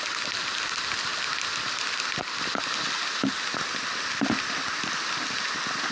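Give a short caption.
Steady hiss of rain and a flooded creek's fast brown water rushing past, with scattered sharp taps.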